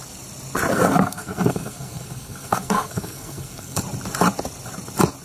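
Scattered light clicks and a brief rustle of hands working on an opened Acer Nitro 5 laptop, freeing the hard drive's SATA and power adapter cable from its connector.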